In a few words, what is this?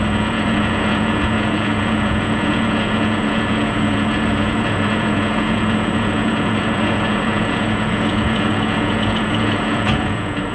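lathe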